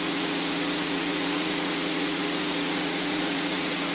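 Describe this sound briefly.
Magnetic pin deburring machine running: a loud, steady hiss of water and fine pin media churning in the bucket over an electric hum.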